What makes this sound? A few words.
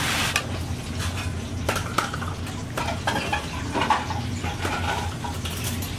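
running water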